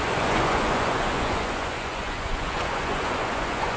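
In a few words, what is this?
ocean waves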